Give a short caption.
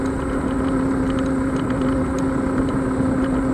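Xiaomi Mijia M365 electric scooter's hub motor whining at cruising speed, one steady tone that creeps slightly higher in pitch, over a constant rumble of tyre and wind noise with scattered small clicks.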